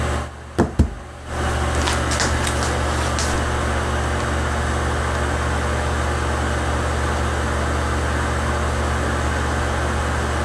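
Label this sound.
hum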